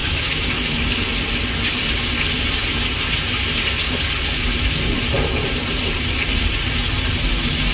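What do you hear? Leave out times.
Simulated thunderstorm: a steady, rain-like hiss with a continuous low rumble underneath.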